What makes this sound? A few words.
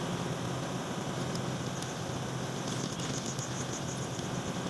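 truck engine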